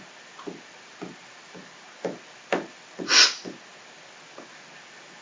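A hand squeegee pushed in short strokes over wet paint protection film on a car's fender: a string of soft, brief swipes about two a second, with one longer, hissier swipe a little past the middle.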